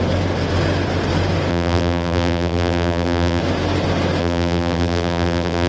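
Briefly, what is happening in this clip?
John Deere 8960's Cummins six-cylinder turbo diesel running just after a cold start.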